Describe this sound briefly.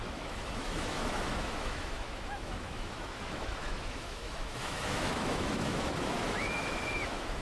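Gentle waves washing onto a sandy shore, swelling and easing.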